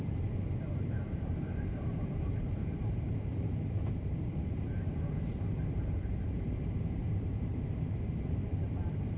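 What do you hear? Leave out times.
Steady low rumble in an Airbus A320 flight deck as the airliner taxis, from its idling engines and cockpit airflow.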